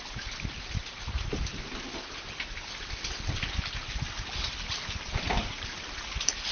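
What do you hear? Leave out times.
Steady rustling hiss of handling noise on a climber's handheld camera, with scattered small clicks and scrapes.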